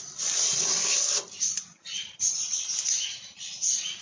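Masking tape being peeled off a steel fuel tank in several short, crackling pulls, its adhesive gone gummy from petrol vapour.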